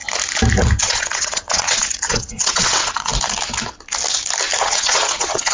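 Food wrapping crinkling and crackling as it is handled close to the microphone, in several stretches with short pauses between them.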